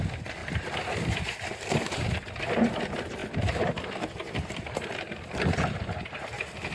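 Santa Cruz Heckler electric mountain bike descending a rough dirt singletrack: a continuous rumble of tyres over dirt and stones, with frequent quick knocks and clatters as the bike bounces over bumps.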